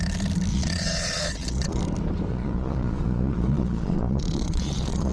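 A boat's engine running with a low, steady rumble, with wind gusting on the microphone twice, about a second in and again near the end.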